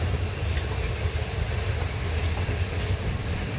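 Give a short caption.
Double-deck passenger coaches rolling slowly past on a 10–15 km/h speed restriction, with a steady low rumble and occasional wheel clacks.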